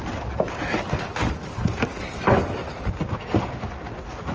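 Paper gift bag being handled and rummaged: irregular rustling and light taps, with one sharp click about halfway through.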